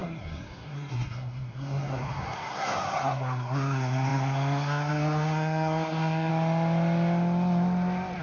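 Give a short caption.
Ford Fiesta ST rally car's four-cylinder engine at high revs, accelerating hard through the gears.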